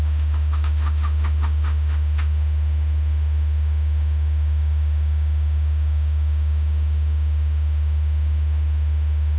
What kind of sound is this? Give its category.
Sound effects > Animals